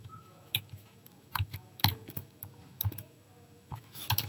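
Computer keyboard keystrokes, quiet and scattered, with a quicker run of keys near the end.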